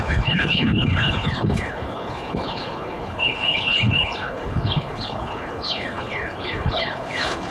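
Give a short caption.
Outdoor birdsong: several wild songbirds chirp and call.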